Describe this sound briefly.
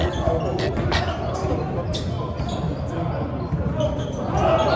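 Basketball bouncing on a hardwood gym floor in play, many short knocks throughout, with voices of players and spectators echoing in the large gym.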